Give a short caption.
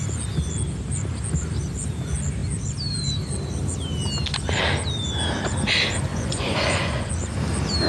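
Outdoor evening ambience: insects chirping in a steady, even, high-pitched pulse.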